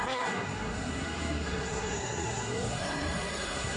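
A short vehicle horn toot, lasting about half a second at the start, then a pickup truck's engine running steadily as it pulls up slowly.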